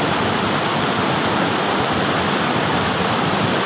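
A shallow, rocky river rushing over stones in small rapids: a steady, unbroken rush of water.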